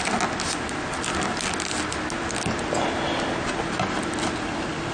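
Fingers handling a plastic action figure, pressing a plastic blood-splatter effect onto it with sticky tack: small scattered clicks and rubbing, with two sharper clicks in the second half.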